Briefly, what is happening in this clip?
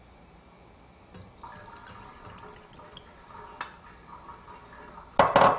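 Thick juice pouring from a glass measuring cup into a small glass cup, a faint steady trickle as it fills.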